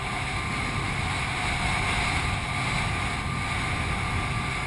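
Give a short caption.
Scooter engine running at cruising speed with a steady drone, mixed with wind rushing over the mounted camera's microphone. Late on the sound eases and the engine note shifts in pitch.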